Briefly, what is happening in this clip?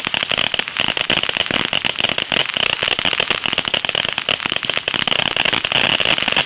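A "Loud and Clear" cylinder fountain firework spraying sparks, with a steady hiss under dense crackling.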